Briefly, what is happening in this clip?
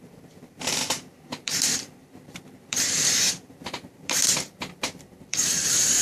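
LEGO EV3 motors and plastic gears whirring in a string of short stop-start bursts as the remote-controlled Technic truck drives.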